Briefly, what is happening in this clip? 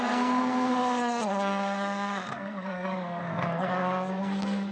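Rally car engine at high revs passing close by.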